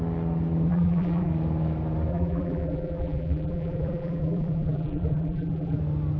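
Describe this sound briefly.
Piper J-3 Cub light airplane flying overhead.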